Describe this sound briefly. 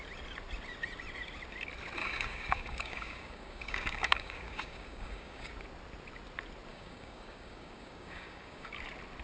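Sounds of fishing from a kayak on a pond.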